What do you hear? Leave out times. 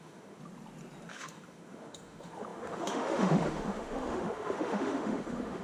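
Legs wading through a shallow stream.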